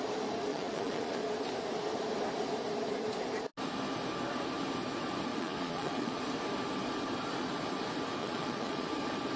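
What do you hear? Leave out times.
Steady cabin noise of a Tupolev Tu-204 airliner in flight: the even rush of its jet engines and the airflow past the fuselage, with a faint steady hum.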